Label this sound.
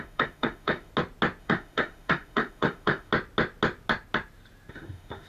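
hammer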